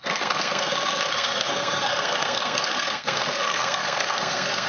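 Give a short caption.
DeWalt cordless drill with a large step bit, up to 3/4 inch, cutting through the two layers of a metal engine-computer (PCM) housing, with a high wavering whine over the cutting noise.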